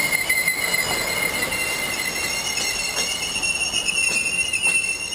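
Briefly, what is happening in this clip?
Passenger train cars rolling past at close range, their wheels clattering steadily on the rails.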